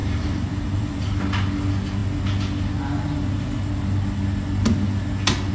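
A steady low hum, with a few sharp clicks.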